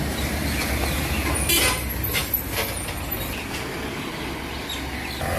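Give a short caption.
Heavy road traffic passing close by: a truck's diesel engine rumbling past.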